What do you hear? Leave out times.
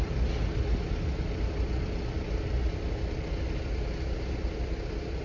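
Low vehicle rumble that slowly dies away.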